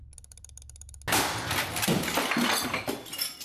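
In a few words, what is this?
crash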